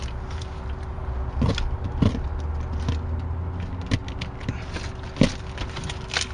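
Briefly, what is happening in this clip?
A steady low hum, with a handful of sharp knocks and scrapes from hands working the foam-filled bag and loose shale against the steel bat gate.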